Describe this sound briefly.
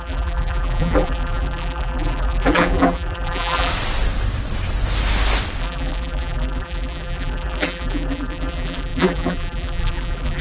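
Chicken legs sizzling in bubbling sauce in a frying pan, with a metal ladle knocking against the pan a dozen or so times as the sauce is spooned over them.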